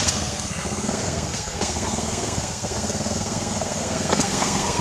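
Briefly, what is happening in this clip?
A small engine running steadily with a low, pulsing rumble.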